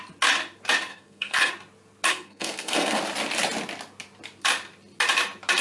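Dry pasta being dropped into a plastic drinks bottle, clattering against the plastic. It comes as a series of short rattles, with a longer run of rattling in the middle.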